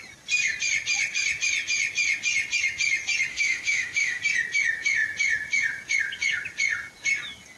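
Grey francolin calling: a long run of about two dozen sharp repeated notes, some three or four a second, the later ones sliding down in pitch before the series stops near the end.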